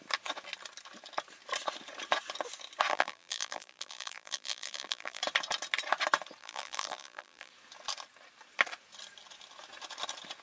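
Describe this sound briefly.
Irregular small metallic clicks, clinks and scrapes as hand tools, a metal rod and pliers, work on the receiver's metal chassis, screws and brass connector. The clicks come thick and fast throughout.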